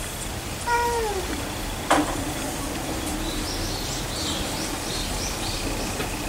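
A domestic cat meows once, a short call falling in pitch, about half a second in. A sharp click follows about a second later, and a quick run of faint high chirps comes in the second half.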